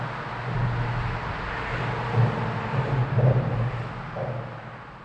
Under the motorway, Hamm, Germany - Freeway Drums...
… a bridge under the A1 motorway over the “Datteln-Hamm-Kanal”. I’ve often stopped over just for listening… and made dozens of recordings here; some of the recordings were woven together as the “bass-line” and eighth monologic “narrator” in the radio piece FREEWAY MAINSTREAM broadcast by Studio Acoustic Arts WDR3 in 2012.